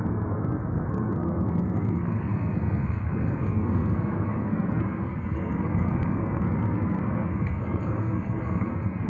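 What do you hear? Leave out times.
Steady road and tyre noise of a car driving at highway speed, heard from inside the cabin.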